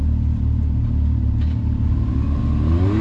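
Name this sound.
UTV engine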